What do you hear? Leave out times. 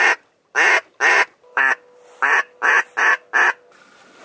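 About ten loud, short duck quacks in a row, the last four coming a little quicker.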